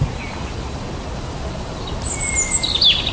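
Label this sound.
bullfinch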